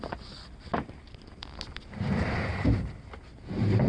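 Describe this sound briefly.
Rough-sawn red oak boards being set down and stacked on a board pile, giving wooden clatters and knocks.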